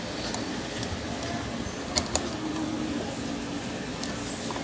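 Two sharp plastic clicks about two seconds in, a fraction of a second apart, as a replacement print head is handled in the carriage of an Epson L120 inkjet printer, over a faint steady background hum.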